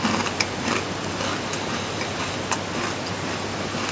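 A handful of faint, irregular clicks and light scrapes from small objects being handled, over a steady low hiss with a faint hum. No pitched notes are heard.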